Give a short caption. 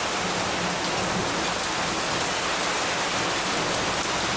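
Steady heavy rain falling.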